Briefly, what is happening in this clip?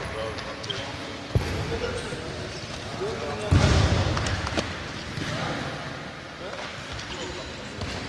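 Heavy thuds of wrestlers' bodies hitting the training mats, about seven in all, each a sudden slam that echoes round a large hall. Voices murmur throughout.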